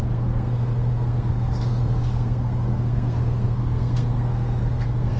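Steady low background hum, with a few faint ticks over it.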